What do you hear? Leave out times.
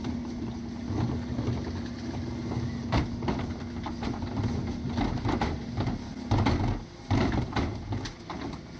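Refuse truck bin lift raising and tipping two wheelie bins into the hopper.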